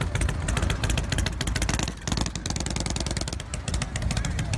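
Custom chopper's V-twin engine running loudly as the motorcycle pulls away at low speed, its exhaust firing in rapid pulses. The engine eases off briefly about two seconds in, then picks up again.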